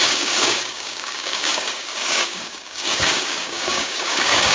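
Thin plastic bag crinkling and rustling in uneven swells as hands open it and dig inside.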